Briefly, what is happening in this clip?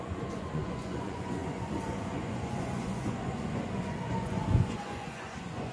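Seibu 6000 series electric train with Hitachi GTO-VVVF inverter drive, braking to a stop. Its inverter whine falls in pitch in several tones as the train slows.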